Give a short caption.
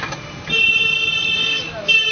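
Vehicle horn honking in two long, steady, high-pitched blasts.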